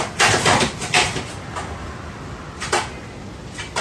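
Clicks and rattles of a wooden interior door and its lever-handle latch, in short clusters: a quick run of knocks in the first second, the loudest just after it, then single rattles near three seconds and near the end.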